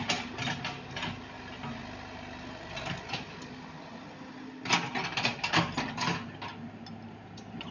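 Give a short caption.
Komatsu PC78UU mini excavator's diesel engine running steadily while it digs soil.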